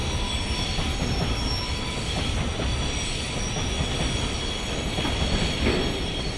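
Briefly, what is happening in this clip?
A freight train of tank wagons rolls past, its wheels squealing in several high, steady tones over a running rumble.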